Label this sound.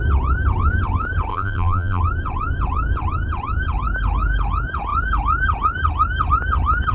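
siren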